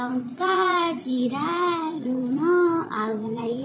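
A young child singing a string of short sung phrases, the pitch gliding up and down between them.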